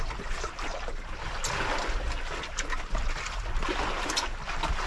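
Sea water sloshing and trickling against a boat's hull, with short sharp clicks of metal spoons scraping plastic plates scattered throughout.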